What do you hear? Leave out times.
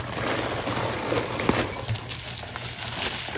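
Packing material crinkling and rustling as a wrapped bottle is unwrapped.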